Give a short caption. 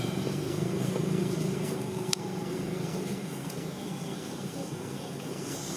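A steady low engine hum runs throughout.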